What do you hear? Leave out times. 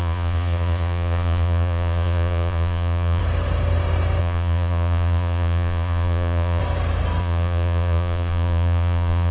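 Engine of a self-propelled hydraulic boat-launching trailer running with a steady low drone as it carries a gillnetter down the ramp into the water.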